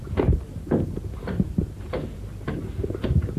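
Hand tools chopping and hacking at hardwood logs, with repeated irregular knocks about two or three a second.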